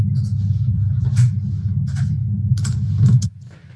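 Irregular clicks of typing on a computer keyboard over a steady low hum, which cuts off suddenly about three and a half seconds in.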